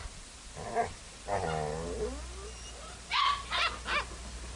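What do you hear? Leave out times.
Basset hound puppies play-fighting, giving a rapid run of short growls and yaps.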